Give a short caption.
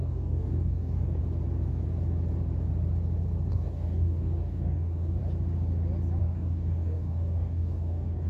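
Motorboat engine running steadily while the boat is under way: a constant, even low drone.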